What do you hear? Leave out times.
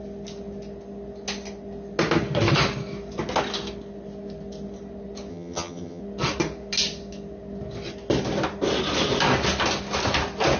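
Sporadic clinks, clicks and knocks of a wire deep-fryer basket and its handle being handled, in irregular clusters, over a steady faint hum.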